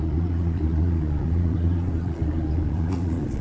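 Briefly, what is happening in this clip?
Steady low rumble of a vehicle engine running.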